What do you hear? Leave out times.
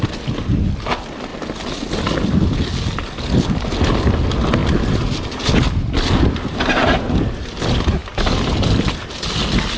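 Wind rushing over the microphone and a mountain bike rattling down a wet dirt trail at speed: tyres on mud and roots, with many sharp knocks from bumps.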